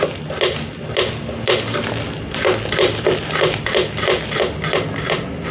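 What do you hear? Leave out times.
Shallots being sliced with a small sharp knife on a wooden cutting board.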